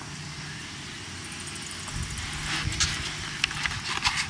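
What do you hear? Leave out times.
Steady low outdoor rumble.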